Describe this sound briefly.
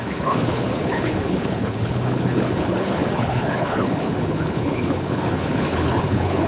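Steady wash of moving water in a crowded wave pool, under a hubbub of many distant voices.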